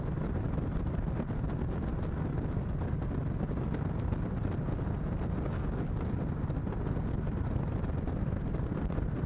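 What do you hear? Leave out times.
Chopper motorcycle running steadily at cruising speed, with wind noise on the microphone.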